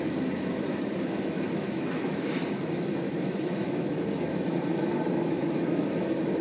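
Freight train cars rolling past on the rails: a steady, even rumble of steel wheels as a covered hopper and then loaded oil tank cars go by, with one faint click about two and a half seconds in.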